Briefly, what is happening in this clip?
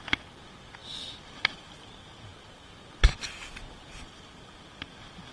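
A few scattered clicks and knocks from fishing gear being handled in a boat.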